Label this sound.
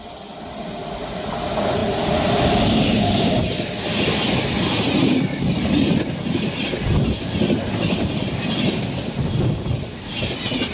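train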